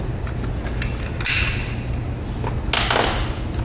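Steel pliers clicking against a vacuum hose and its clamp as the hose is worked off the airbox. There is one sharp click with a brief ring about one and a half seconds in, and a quick cluster of clicks near the end.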